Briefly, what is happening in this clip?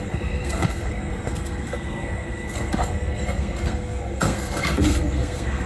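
Cardboard packaging being handled: a few light taps and scrapes as a boxed product is turned in the hands.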